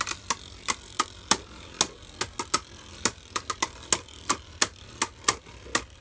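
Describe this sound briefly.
Ark Bahamut and Maximum Garuda Beyblade Burst tops in a clear plastic stadium: a few scattered clicks.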